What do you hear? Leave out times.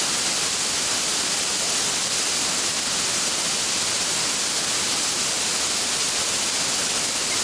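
Waterfall in flood, swollen far above its usual flow: a steady, loud rush of white water pouring over rocks.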